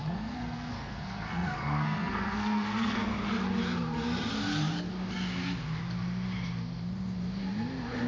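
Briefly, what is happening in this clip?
Drift cars in tandem, heard from inside the chasing car: engines revving up and down with the throttle as tyres squeal and skid.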